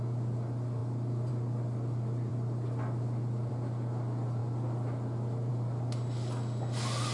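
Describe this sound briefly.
Cordless drill with a half-inch twist bit boring into a wooden strip.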